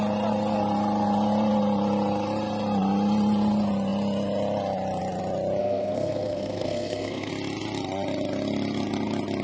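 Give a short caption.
Small gasoline engine of a mini tiller running under load as its tines churn through wet paddy mud.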